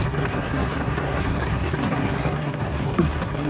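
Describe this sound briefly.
Beef and green beans bubbling and sizzling in liquid in a nonstick pan.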